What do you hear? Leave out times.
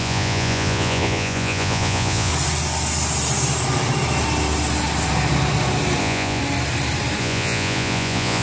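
Norfolk Southern freight train passing close, led by a consist of EMD diesel locomotives whose engines are running under power. After the locomotives, a string of covered hopper cars rolls by with the clickety-clack of wheels on the rails.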